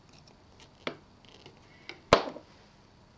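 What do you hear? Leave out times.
Kitchen knife cutting through a raw cauliflower floret's stem on a plastic cutting board.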